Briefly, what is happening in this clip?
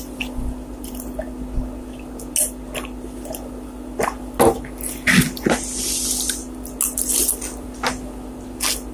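Scattered small clicks, taps and crackles, a few of them louder knocks, over a steady low hum.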